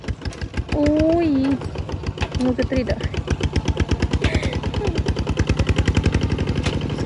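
Single-cylinder diesel engine of a two-wheel walking tractor running under load while it pulls a plough: a steady, rapid chugging of about ten beats a second. The chugging grows louder in the second half.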